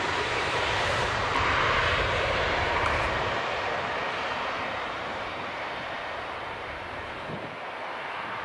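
Twin-engine jet airliner's engines at takeoff power as it begins its takeoff roll: a loud, steady rush of jet noise that peaks about one and a half to two and a half seconds in, then fades as the aircraft accelerates away down the runway.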